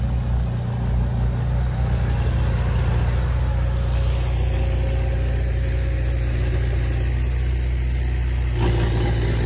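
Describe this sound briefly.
Heavy machinery diesel engine running steadily at an even speed, with a few brief knocks over it.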